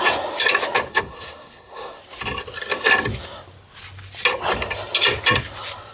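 Forcing screw of a C-frame ball joint press being turned with a wrench, metal rasping and grinding under load in three spells, as a new ball joint is pressed into the upper control arm.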